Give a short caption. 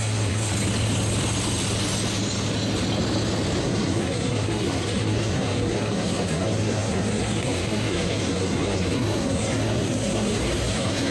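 A Norfolk Southern Triple Crown RoadRailer train, highway trailers riding on rail bogies, rolling steadily past: a continuous rumble and clatter of steel wheels on the rails.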